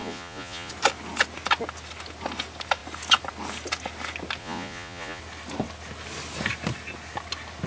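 Twelve-day-old Akita puppies nursing: irregular wet suckling and smacking clicks, densest in the first half, with faint low grunts between them.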